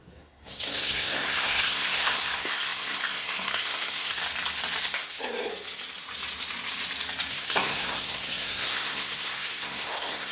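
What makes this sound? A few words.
frying food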